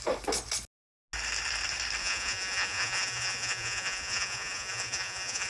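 Fire crackling, a steady hiss dotted with small pops, cutting in after a brief dead-silent gap about a second in. Before the gap there is a short separate sound with a few sharp strokes.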